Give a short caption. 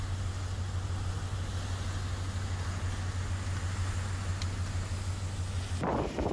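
Steady low drone of a ship's engines and machinery, heard aboard a vessel moving through sea ice alongside an icebreaker.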